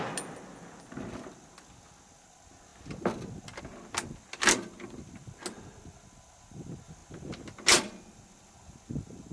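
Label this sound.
rifle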